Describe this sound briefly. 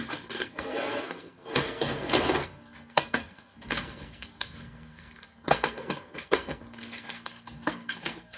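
Handling noise from packets of jewellery being sorted and opened.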